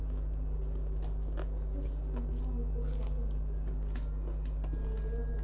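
Close-up eating sounds: a hand squeezing rice mixed with fish gravy, and chewing, heard as scattered short wet clicks over a steady low hum.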